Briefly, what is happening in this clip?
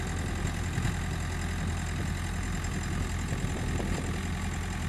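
Perkins four-cylinder diesel engine of a 1999 Scattrak 1750D skid steer running steadily.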